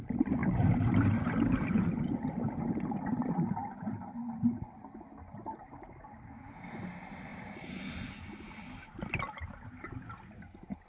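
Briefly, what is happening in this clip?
Scuba diver breathing through a regulator underwater, heard through the camera housing.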